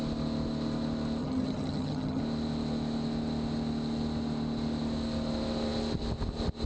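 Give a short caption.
Motorboat engine running steadily at speed, a drone over the rush of the hull through the water.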